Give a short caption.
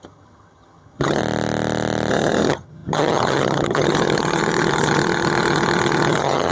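Kicker L7 15-inch subwoofers playing a bass track inside a car cabin.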